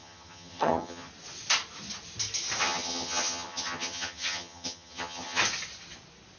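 A sharp knock about a second in, the loudest sound, and a lighter click a second later, then paper rustling as a sheet is handled, with another click near the end.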